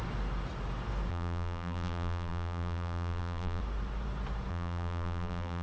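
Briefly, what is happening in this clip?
Semi-truck diesel engine running, heard from inside the cab as the truck drives slowly.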